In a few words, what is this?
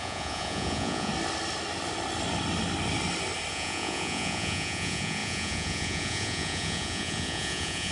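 turboprop aircraft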